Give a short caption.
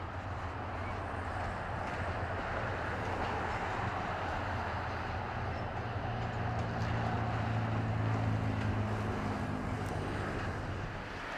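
GE Dash 8 locomotive's 7FDL-16 diesel engine running as the train moves past, a low steady drone over a rushing noise of wheels on rail.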